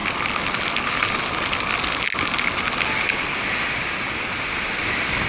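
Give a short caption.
Handling a freshly caught small puffer fish and the fishing rig.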